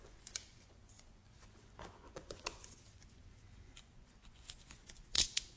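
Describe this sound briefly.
Small plastic clicks and ticks as fingers unclip and handle reusable plastic wire ties on a motorcycle's wiring harness.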